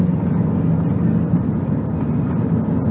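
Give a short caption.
Steady low rumble of a car's engine and tyres heard from inside the cabin while driving.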